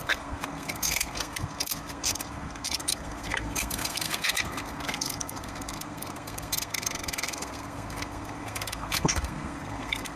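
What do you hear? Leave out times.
Irregular small clicks, taps and clinks of parts being handled and fitted: wooden strips, steel ball bearings on bolts and plastic spacers knocked together and set down on a plywood board. A faint steady hum runs beneath.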